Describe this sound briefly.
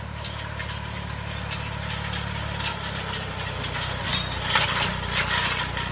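Tractor engine running steadily while the Kadıoğlu EKO sensor-controlled tree-row hoe's blade attachment churns through soil and weeds.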